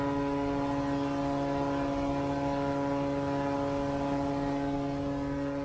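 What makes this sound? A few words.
ship horn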